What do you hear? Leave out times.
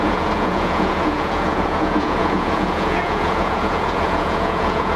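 RA2 diesel rail bus idling steadily while it stands at the platform, a constant engine hum.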